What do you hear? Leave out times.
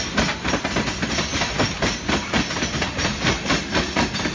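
Union Pacific gravel train's open-top hopper cars rolling past close by, their steel wheels clicking steadily over the rail joints in a continuous clickety-clack.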